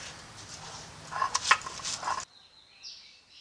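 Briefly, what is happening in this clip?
Stone grinder (nora) crushing dried red chillies on a flat grinding slab (shil): a quick, irregular run of gritty knocks and crackles.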